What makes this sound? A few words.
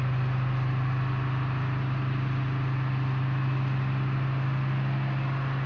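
engine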